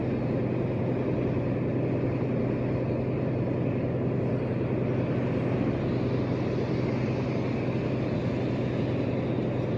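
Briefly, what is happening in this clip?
Inside a truck's cab at motorway speed: the steady drone of the engine over tyre noise on a wet road.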